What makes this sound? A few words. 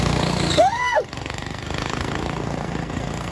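go-kart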